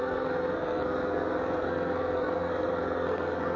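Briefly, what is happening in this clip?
Small single-engine airplane's piston engine and propeller running at a steady, unchanging speed.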